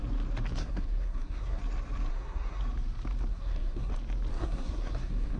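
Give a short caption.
Wind buffeting the microphone of a camera riding along on a mountain bike, a steady loud rumble, mixed with the crunch of tyres rolling over a gravel forest track and frequent small clicks and rattles from the bike.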